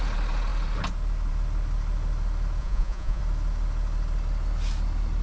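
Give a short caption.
1995 GMC Topkick medium-duty truck's engine idling steadily with a constant low hum.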